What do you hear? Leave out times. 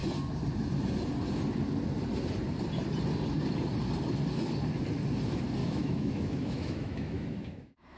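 Diesel train running past, its engine loud and deep, heard in two separate shots.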